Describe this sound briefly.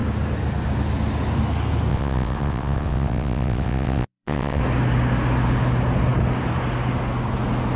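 Steady road traffic noise with a low, steady engine drone underneath, broken by two brief dropouts.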